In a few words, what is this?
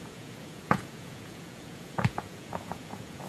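knocking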